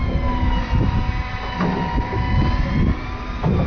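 Electric fishing reel winding in line, its motor whine slowly wavering in pitch over a low rumble, with a few knocks.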